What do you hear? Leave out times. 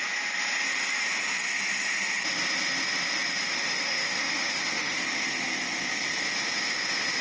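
Large horizontal band sawmill running and sawing a log, a steady mechanical noise with a high-pitched whine from the blade.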